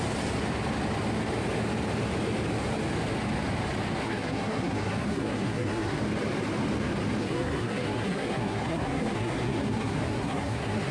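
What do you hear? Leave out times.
Belt press running: a steady, loud machinery noise from its turning rollers and drive, with a low hum underneath.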